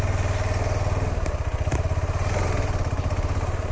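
Motorcycle engine running steadily at low revs, with an even, rapid beat of firing pulses.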